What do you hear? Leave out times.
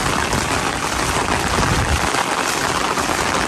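Rain falling on an umbrella held just overhead: many small drops striking the fabric in a dense, steady stream.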